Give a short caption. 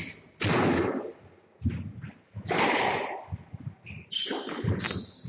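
A squash rally: the ball is struck by rackets and thuds off the court walls in irregular sharp hits, with short high squeaks of shoes on the wooden court floor.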